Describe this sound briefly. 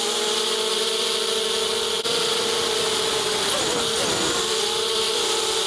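Mini quadcopter's ZTW Black Widow 2204 2300kv brushless motors spinning HQProp 5045 bullnose props.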